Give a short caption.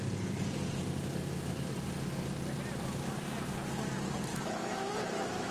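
Drift cars' engines revving hard, the pitch sweeping up and down again and again as the cars slide through the course, with tyres squealing under wheelspin.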